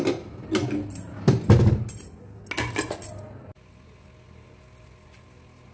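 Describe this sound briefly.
Kitchen utensils and dishes clattering and clinking on the counter in a run of irregular knocks.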